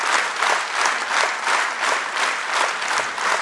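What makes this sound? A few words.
audience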